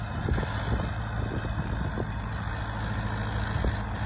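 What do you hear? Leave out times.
Fortschritt ZT 323 tractor's diesel engine running steadily under load while pulling a plough.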